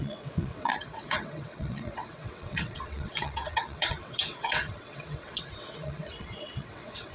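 Irregular clicks, taps and scrapes of a light bulb being handled and screwed into the shade of a table lamp, some clicks with a brief ringing.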